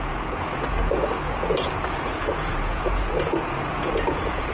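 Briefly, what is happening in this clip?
A steel spoon stirring thick millet porridge in a stainless steel pot, clinking and scraping against the pot's sides in many small irregular taps. A short break in the sound.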